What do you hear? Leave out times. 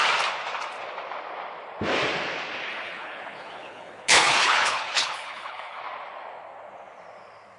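Hi-Point 995TS 9mm carbine firing single shots, each with a long echoing tail.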